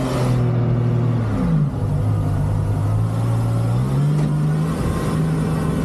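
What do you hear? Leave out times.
Mini jet boat's supercharged Sea-Doo engine running under way, its note rising and falling several times as the throttle changes.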